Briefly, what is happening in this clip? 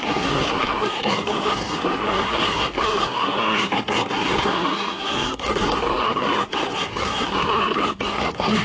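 Hand-cranked ice auger boring through lake ice: a steady grinding scrape of the blades shaving ice as the crank turns, with a few brief breaks.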